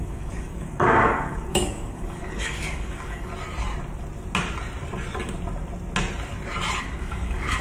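A metal whisk stirring milk-and-cream sauce in a stainless-steel saucepan: soft swishing with sharp clinks against the pan now and then, and one louder knock about half a second in.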